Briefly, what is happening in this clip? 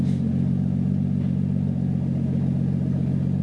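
BMW M235i's N55 turbocharged inline-six, its exhaust removed from the downpipe back, running loud and steady just after starting.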